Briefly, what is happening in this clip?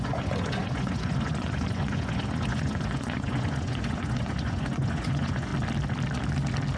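Tomato sauce with parrot fish boiling in a frying pan: a steady bubbling and popping.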